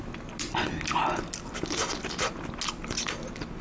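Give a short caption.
Close-miked chewing and mouth sounds: many small wet clicks and smacks as a mouthful of food is chewed.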